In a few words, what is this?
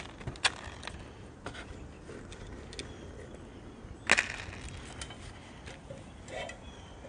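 cordless drill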